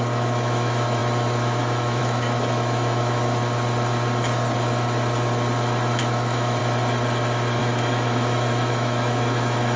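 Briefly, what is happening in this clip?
Drill press running, its bit cutting into a 3/8-inch 4140 steel plate, with a steady motor hum.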